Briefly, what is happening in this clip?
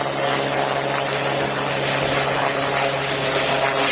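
Helicopter flying overhead, its rotor and engine heard as a steady drone through the windshield from inside a vehicle.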